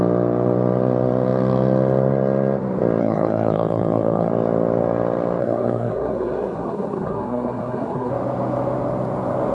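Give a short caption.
An engine accelerating hard.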